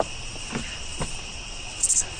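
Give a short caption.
Insects chirping.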